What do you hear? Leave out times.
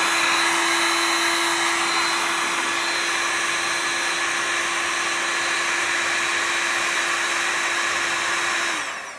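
Sumsour electric heat gun blowing air with a steady fan hiss and whine.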